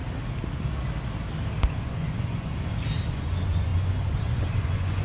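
Background ambience: a steady low hum that grows louder about three and a half seconds in, with one sharp click about one and a half seconds in and a few faint, short high chirps.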